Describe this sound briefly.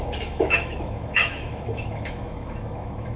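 A metal spoon clinking against the inside of an aluminium pressure cooker as boiled potatoes are lifted out: about nine separate sharp clinks.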